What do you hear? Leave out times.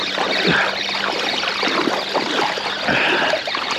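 Sea water lapping and splashing close against a float tube while a spinning reel is wound in on a hooked fish.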